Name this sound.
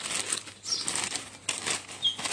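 plastic bag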